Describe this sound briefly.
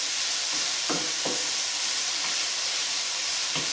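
Cut-up thick-sliced bacon sizzling steadily in a stainless steel skillet, with scattered light knocks of a wooden spoon stirring it against the pan.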